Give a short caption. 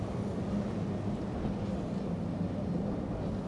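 Yellowfin center console's quad Mercury 350 outboards running through rough inlet chop.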